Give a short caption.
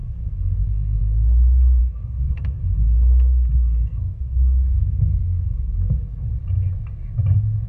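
Low rumble of a Jeep Wrangler JK's engine and drivetrain crawling over rock, picked up through a hood-mounted camera, swelling and easing several times with a few sharp knocks.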